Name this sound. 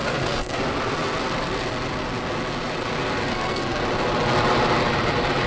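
rocket engine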